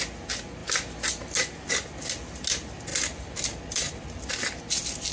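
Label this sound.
pepper grinder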